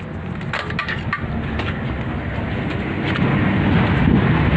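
Metallic clicks as the CVT clutch bell of a Honda Vario scooter is handled. About two and a half seconds in, a steady rough grinding rumble builds as the clutch bell and rear wheel are turned by hand on the driven pulley shaft. The shaft has been worn by a failed bearing that had no brass bush.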